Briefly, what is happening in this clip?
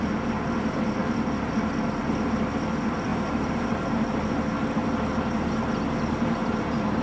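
Engines of a column of tracked military vehicles and off-road trucks running, a steady low drone.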